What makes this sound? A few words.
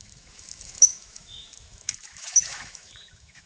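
bird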